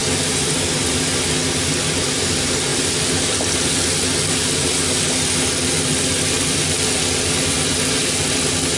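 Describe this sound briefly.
Sliced beef, carrots and mushrooms sizzling steadily in a frying pan, with a steady low hum underneath.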